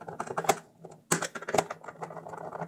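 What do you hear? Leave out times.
Hard plastic speaker housing being handled and fitted together on a workbench: irregular clicks, taps and knocks of plastic, with short stretches of denser clatter.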